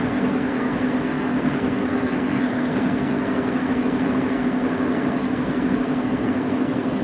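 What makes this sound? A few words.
room hum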